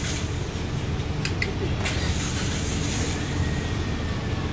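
Steady low rumble of street-stall background noise, with a few light clicks about one and a half to two seconds in.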